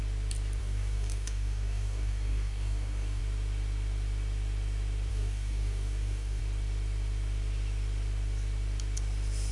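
Steady electrical hum with hiss: the recording's mains hum and microphone noise floor, with no speech. A few faint clicks come about half a second and a second in, and again near the end.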